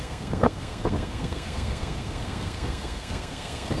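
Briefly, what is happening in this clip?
Wind buffeting the microphone in uneven gusts, over surf washing and breaking against the boulders of a rock jetty.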